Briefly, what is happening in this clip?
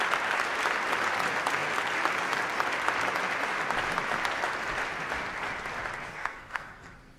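Audience applauding steadily.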